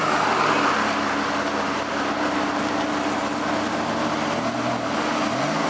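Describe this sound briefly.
Lamborghini Murciélago LP640 Roadster's V12 revving as it pulls away.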